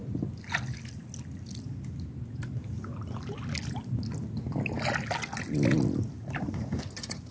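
Kayak paddle dipping into calm water, with small irregular splashes and drips.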